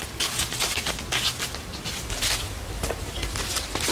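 Footsteps on dry leaf litter, with irregular rustling and crackling of leaves and twigs.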